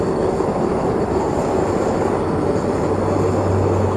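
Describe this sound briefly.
Steady mechanical roar of a running machine.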